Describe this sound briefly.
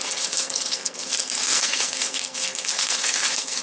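Small plastic bags of diamond-painting drills and their clear plastic wrapping crinkling as they are handled and spread out, a fairly quiet, irregular stream of small crackles.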